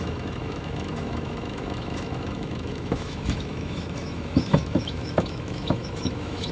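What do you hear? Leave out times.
Steady hum of a small computer fan circulating air inside a still-air egg incubator.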